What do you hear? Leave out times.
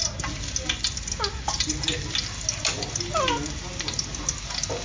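Quail eggs frying in hot oil in a metal pan, sizzling and crackling, with sharp clicks as more eggs are cracked open.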